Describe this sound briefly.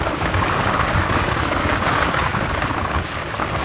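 Polaris RZR side-by-side driving along a dirt track: the engine running steadily under way, mixed with heavy wind noise on the microphone.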